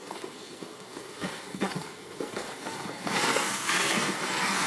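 A cat scraping and rustling at a sheet of cardboard with tape on it. The sound is faint scratching at first and gets louder and denser about three seconds in.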